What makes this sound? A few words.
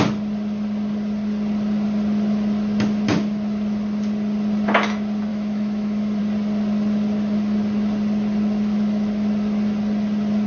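hammer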